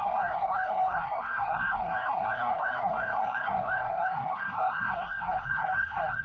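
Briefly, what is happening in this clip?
Several vehicle sirens sounding together.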